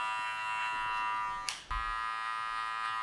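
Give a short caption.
Electric hair clippers buzzing steadily as they fade the hair, the buzz cutting off and resuming at a slightly different pitch a few times, with a couple of brief low thuds.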